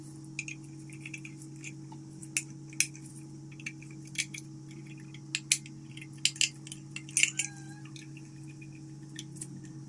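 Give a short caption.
Small metallic clicks and taps as brass clock parts are handled and worked with a small steel tool, scattered irregularly throughout.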